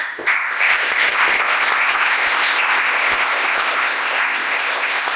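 Audience applause. It starts sharply just after the opening and holds steady as a dense, even clapping.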